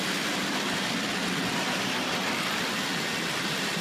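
City street traffic noise: a steady wash of passing vehicles, swelling slightly about two seconds in.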